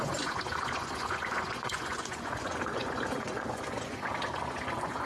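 Yogurt-based potato curry bubbling at a simmer in a steel pan, with a steady crackle of small popping bubbles. There is a single sharp click about one and a half seconds in.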